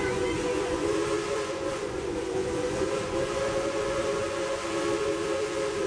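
Steam locomotive's chime whistle blowing one long blast, several notes sounding together and held steady, cutting off near the end, over the running noise of the train.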